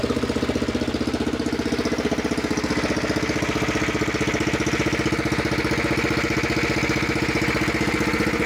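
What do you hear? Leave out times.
John Deere lawn tractor's replacement 16 hp engine running steadily.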